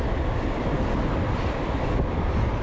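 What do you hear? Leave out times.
City road traffic heard from a bicycle moving among cars: a loud, steady rumble of engines and tyres without a break.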